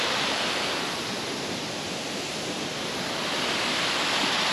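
Steady rushing of a broad, low waterfall spilling over rock ledges into a river pool. It gets a little softer midway, then fuller again.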